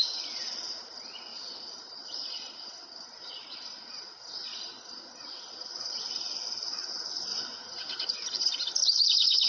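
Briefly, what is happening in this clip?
Birds chirping over a steady high-pitched trill, cutting in suddenly.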